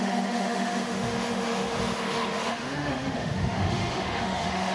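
Twin piston engines of a 1/3-scale radio-control B-25 Mitchell bomber model running at takeoff power as it rolls and lifts off, a loud steady engine drone.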